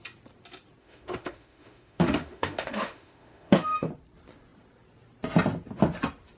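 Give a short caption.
Small screwdriver and laptop-case handling sounds: irregular clusters of sharp clicks and light rattles as the screws of a Dell Latitude E6540's bottom cover are undone and the cover is worked loose and lifted off, with a few duller knocks.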